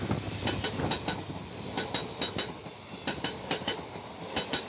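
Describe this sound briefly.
Indian Railways passenger train passing close by at speed.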